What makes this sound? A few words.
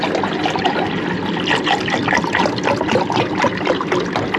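pouring water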